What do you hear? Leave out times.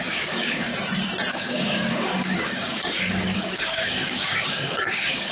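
A spatula scraping and turning pork pieces in a nonstick wok as they fry with a sizzling hiss.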